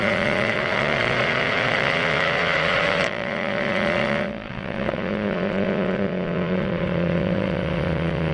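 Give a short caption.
Mercedes C63 AMG estate's V8 exhaust heard right at the tailpipes while driving. The engine note rises and falls with several abrupt breaks at gear changes.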